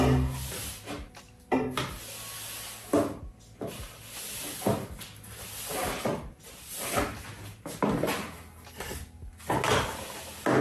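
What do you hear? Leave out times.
Floor mopping: a flat mop and its handle scraping, rubbing and knocking irregularly on a wood-effect floor.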